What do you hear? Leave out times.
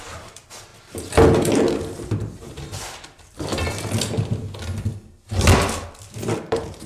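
Crowbar prying up glued, nailed-down particle board from the plywood subfloor. A series of sharp cracks and thunks comes as the board splits and breaks away in chunks, with short stretches of crunching between them.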